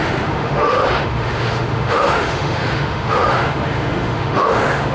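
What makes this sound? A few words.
breathing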